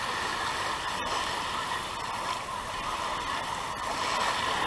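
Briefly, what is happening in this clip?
Small waves washing in and out over a shallow sandy beach.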